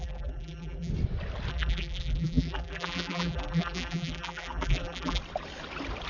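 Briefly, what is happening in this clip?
Rubber waders sloshing and splashing as someone steps about in shallow, muddy river water, with irregular heavy thumps and wind rumbling on the microphone.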